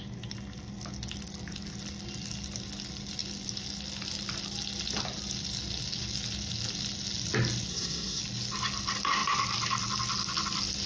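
Hot oil sizzling in a kadai, the sizzle slowly growing louder, with two sharp knocks of a cooking utensil against the pan near the end.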